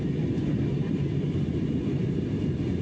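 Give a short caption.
Steady cabin noise of a jet airliner in flight: a constant low rush of engines and airflow heard from inside the cabin.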